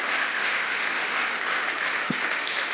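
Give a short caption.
Audience applauding steadily.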